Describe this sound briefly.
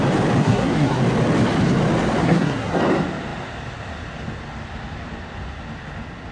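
Electric commuter train passing close by at speed, wheels running on the rails.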